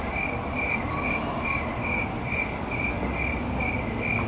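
A short high-pitched beep repeating evenly about twice a second, over low background noise.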